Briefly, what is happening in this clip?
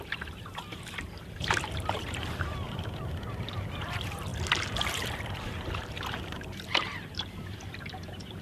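Paddle strokes splashing and water lapping around a canoe.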